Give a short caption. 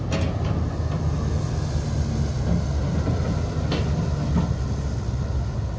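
Hydraulic excavator's diesel engine running steadily under load, its pitch rising and falling as the arm works, while it loads soil into a dump truck. A few sharp knocks are heard.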